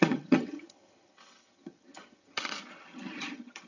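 Sharp plastic clicks and rattles from a homemade Lego candy machine being worked, with small sugar-coated candies clattering onto a wooden table. The clicks come singly, the loudest near the start.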